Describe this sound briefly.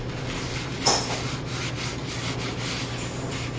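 A seldom-used cast iron skillet being rubbed out by hand inside the pan, in quick repeated scraping strokes over a steady low hum.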